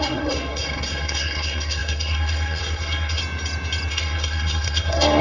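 CSX locomotive's Leslie RS5T five-chime air horn: one blast cuts off right at the start, the diesel engine's low rumble carries on alone for about five seconds, and then the horn sounds again near the end, louder.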